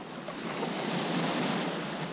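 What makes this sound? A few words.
sea waves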